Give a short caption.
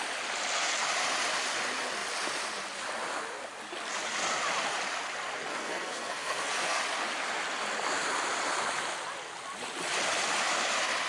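Small waves breaking and washing up on a sandy beach, rising and falling in several surges.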